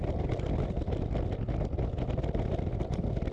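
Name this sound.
wind noise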